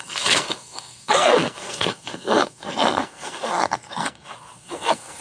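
Zipper on a pop-up shelter's round fabric carry bag being pulled closed in a run of short pulls, the loudest about a second in.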